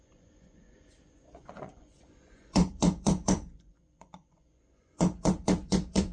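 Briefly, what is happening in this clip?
Hammer tapping a steel punch to drive the firing pin retainer pin out of a Savage 1921 shotgun's bolt.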